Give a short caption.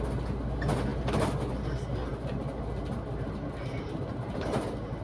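Double-decker bus driving, heard from inside on the upper deck: a steady low engine hum under road and body noise.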